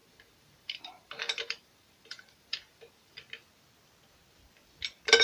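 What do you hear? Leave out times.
Hand ratchet wrench clicking in quick runs of short clicks as it works a bolt in the centre of an engine's flywheel.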